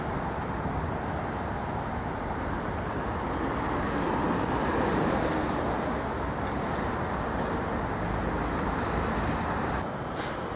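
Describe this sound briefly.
Steady city street traffic noise.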